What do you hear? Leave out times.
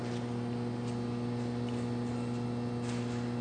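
A steady low drone with a set of higher overtones that come and go slowly.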